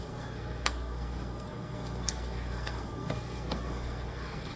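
Silicone spatula stirring thick cold-process soap batter in a plastic bowl: faint squishing and scraping, with two light clicks about one and two seconds in, over a steady low hum. The batter has thickened faster than wanted.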